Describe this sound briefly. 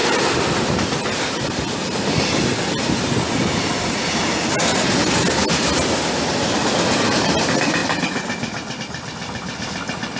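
Long freight train of hopper wagons passing close at speed: the wheels rumble and clatter on the rails, swelling in loudness in waves as the wagons go by.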